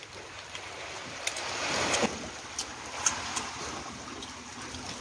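Sea waves washing over a rocky, pebbly shore, swelling about two seconds in and fading again, with scattered sharp clicks.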